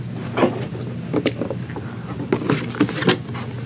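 Light clicks and taps of small plastic toy pieces and packaging being rummaged through and handled, a scattered handful of sharp ticks over a low steady room hum.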